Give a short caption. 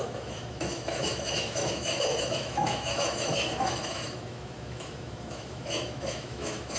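Tabletop handling noise.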